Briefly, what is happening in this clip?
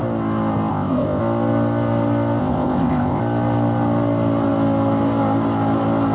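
Engine of a square-body Chevrolet pickup running at high revs under full load while pulling a weight-transfer sled.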